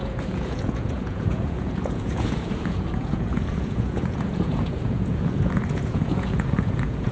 San Marco, Wenecja, Włochy - Gondolas bobbing on the waves
Gondolas bobbing on the waves ( binaural)
OLYMPUS LS-100
Venezia, Italy, 12 December 2016, 12:14